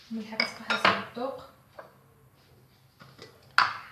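Kitchen utensils and small bowls clinking on a counter: a few sharp clinks about a second in, then one loud clink near the end.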